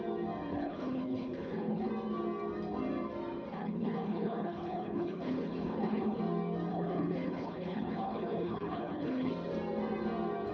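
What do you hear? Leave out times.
Church tower bells being rung full-circle in change ringing: the bells strike one after another in repeated rows that step down in pitch, steady and unbroken.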